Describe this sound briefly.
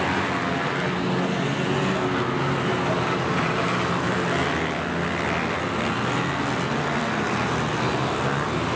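Several small minibike engines racing together, their pitches rising and falling as the riders rev through the laps. The sound carries in a large indoor arena hall.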